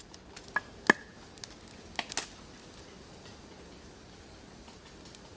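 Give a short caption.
A knife blade working an ear of white corn against a wooden stump: a few sharp knocks and clicks.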